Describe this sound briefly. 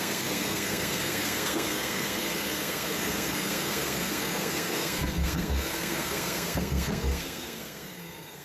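Pégas fine-cut band saw finishing a cut through wood.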